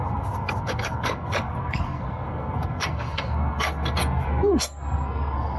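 Steel die clinking and scraping against a log splitter's steel wedge as it is worked on by hand, a tight fit, giving a string of sharp metal clicks and taps. There is a short squeak about three-quarters of the way through, and a low hum in the background in the second half.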